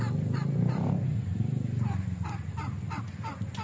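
Short animal calls repeating about three times a second, each falling in pitch, over a steady low rumble, with a couple of sharp crackles near the end.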